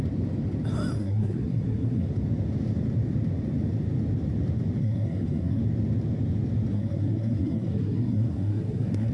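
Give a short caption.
Airliner cabin noise from a window seat in flight: a steady, loud low rumble of jet engines and airflow, with a faint steady whine above it.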